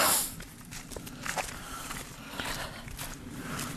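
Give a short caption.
Footsteps crunching through dry leaf litter and brush, with a steady low rumble underneath.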